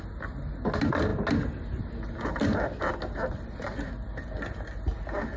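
Hands handling thread and parts at the needle of an industrial sewing machine: a few light knocks and clicks, clustered about half a second in with one sharper knock near the middle and fainter ticks after. The machine is not running.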